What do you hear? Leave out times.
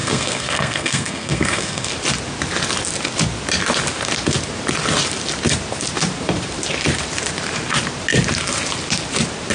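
Fluffy slime with foam beads being kneaded, squeezed and stretched by hand in a glass dish.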